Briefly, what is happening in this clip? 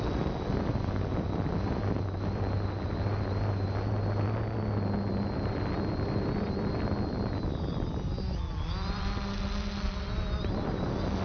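3DR Solo quadcopter's electric motors and propellers, heard close through the camera it carries: a steady buzzing drone with a high whine.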